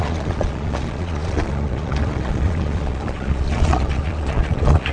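Wind rumbling on the microphone while water slaps against the hull of a small boat, with short splashes throughout.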